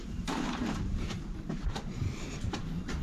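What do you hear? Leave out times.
Footsteps on a concrete porch and walkway: a string of light, irregular steps and scuffs.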